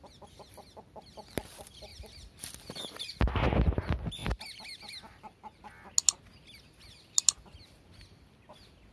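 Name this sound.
bird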